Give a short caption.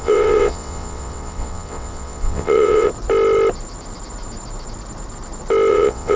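Telephone ringback tone of an outgoing call.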